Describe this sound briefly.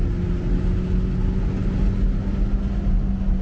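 McLaren 600LT Spyder's twin-turbo V8 pulling hard on track.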